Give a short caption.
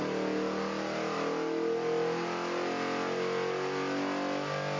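A 427 cubic-inch 351 Windsor-based stroker V8 running a pull on an engine dynamometer.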